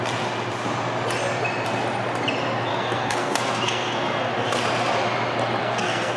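Badminton rally: sharp cracks of rackets hitting a shuttlecock and short squeaks of court shoes on the floor, over a steady din filling a large sports hall.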